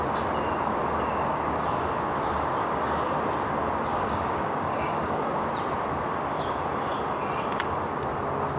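Steady outdoor background noise, an even wash with faint bird chirps scattered through it. A single sharp click comes about seven and a half seconds in.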